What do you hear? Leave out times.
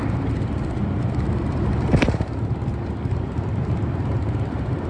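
Steady low engine and road rumble heard from inside a moving city bus, with a few sharp knocks from the bus body.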